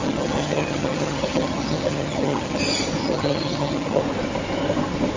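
Aquarium filter and air pump running with a steady low hum and rumble, and a brief high squeak about two and a half seconds in.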